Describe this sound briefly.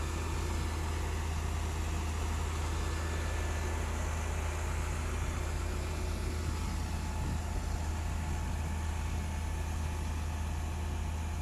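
Diesel engine of a Junjin truck-mounted concrete pump running steadily, a low, even drone.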